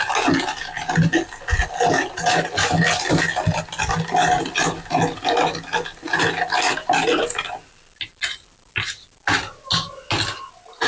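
Metal spoon stirring sugar into cold water in a glass, clinking quickly and unevenly against the glass; the clinks thin out to a few taps about two-thirds through, then pick up again near the end. The sugar is slow to dissolve because the water is cold.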